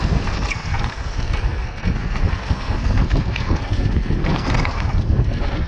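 Wind buffeting the microphone and a mountain bike rattling and clattering over rough trail on a descent: a dense run of small knocks over steady rumble.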